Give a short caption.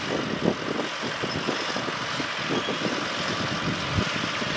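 Tractor engine running steadily while it pulls a hay rake through cut hay, raking it into rows, with uneven buffeting over the steady engine note.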